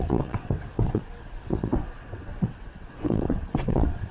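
Footsteps on packed snow, an uneven run of soft thuds about two a second.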